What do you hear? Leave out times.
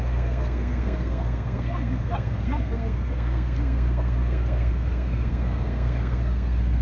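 City street ambience at a busy intersection. Passers-by talk over a steady low hum of traffic.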